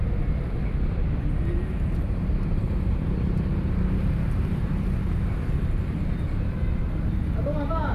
Zhongshan S. Rd., Zhongzheng Dist., Taipei City - Protest
Civic groups are speeches, Traffic Noise, Sony PCM D50 + Soundman OKM II
中正區 (Zhongzheng), 台北市 (Taipei City), 中華民國, 18 August 2013